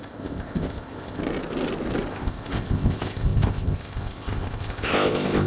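Wind rushing over the camera microphone of a mountain bike descending a dirt trail, with the knobby tyres rolling and rattling over the ground. It grows louder as the bike gathers speed, with a louder rough patch about four and a half seconds in.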